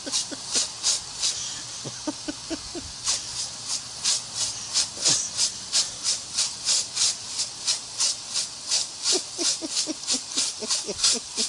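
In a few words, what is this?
lawn sprinkler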